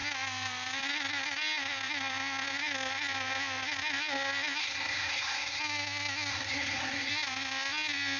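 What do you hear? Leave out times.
Small handheld rotary tool with a grinding bit, running against a deer antler: a steady high motor whine that wavers in pitch as the bit bears on the antler.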